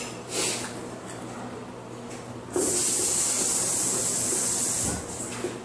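A steady high hiss starts suddenly about two seconds in and lasts about two and a half seconds, after a couple of soft clicks.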